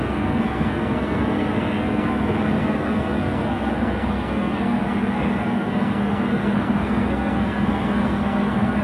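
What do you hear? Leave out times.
Steady engine and road drone inside a moving coach bus's passenger cabin, with a strong low hum that holds level throughout.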